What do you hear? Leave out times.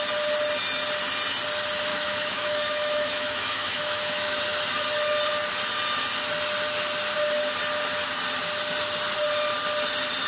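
CNC router spindle whining steadily while its bit carves a relief design into a wooden panel, with a hiss from the cut.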